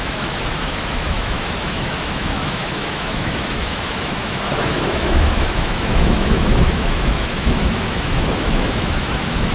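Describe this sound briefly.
Steady rain with thunder.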